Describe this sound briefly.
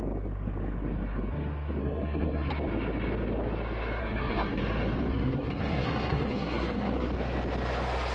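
Airbus A320-family airliner on landing approach with gear down.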